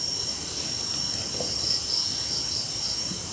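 Crickets chirring steadily, one continuous high-pitched trill.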